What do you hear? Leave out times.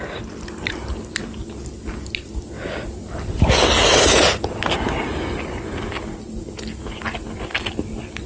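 Close-miked chewing and biting of a person eating rice and curry, with many small clicks and a few louder bursts now and then.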